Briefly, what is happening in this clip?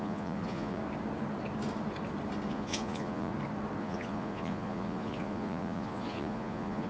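Metal spoon clinking against a ceramic bowl of curry rice.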